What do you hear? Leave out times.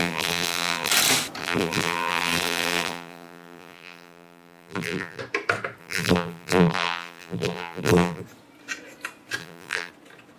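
Hand work on tool parts at a workbench.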